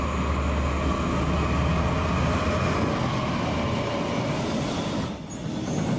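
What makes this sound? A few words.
train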